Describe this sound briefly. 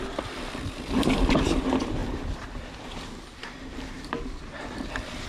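Mountain bike riding down a dirt singletrack.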